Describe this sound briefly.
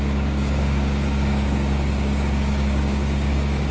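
Large log band saw running free with a steady low machine hum between cuts, while the log is being positioned.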